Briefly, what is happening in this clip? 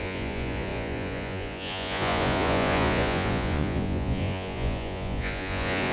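Ocean surf.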